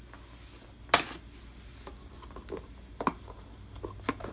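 Cardboard board-game pieces being handled: one sharp knock about a second in, then a few lighter clicks and taps as the punch-out board is set down and the box is handled.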